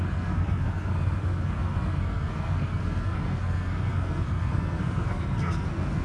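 Interior road noise of a moving car: a steady low rumble of engine and tyres heard inside the cabin.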